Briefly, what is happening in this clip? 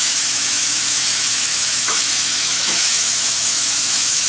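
Julienned leeks and carrots and bay scallops frying in oil in sauté pans: a steady sizzle.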